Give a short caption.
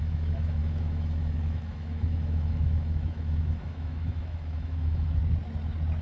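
Steady low drone of the Magni telehandler's diesel engine running while it works the Woodcracker shear boom in a tree.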